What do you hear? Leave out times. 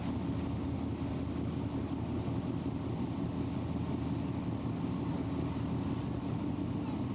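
Steady drone of a lake cruise boat's engine, heard on board while the boat is under way, with a constant low hum that holds the same pitch throughout.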